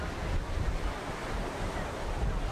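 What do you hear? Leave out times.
Wind buffeting the microphone in heavy gusts over the steady wash of Gulf surf. A few brief, faint high-pitched calls cut through now and then.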